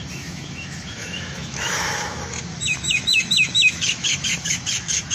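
Common myna calling: a loud, quick run of repeated sharp hooked notes, about six a second, starting about two and a half seconds in. Fainter chirps from other birds come before it.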